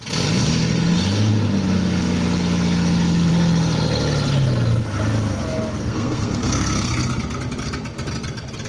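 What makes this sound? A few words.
car engine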